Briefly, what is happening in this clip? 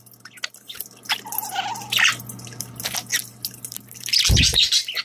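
Budgerigars chirping in short, scattered bursts over the trickle of a running pet water fountain.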